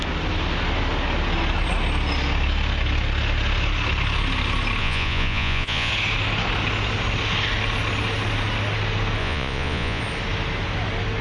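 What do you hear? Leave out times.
Street traffic dominated by the steady low rumble of a large diesel engine, a truck or bus running close by.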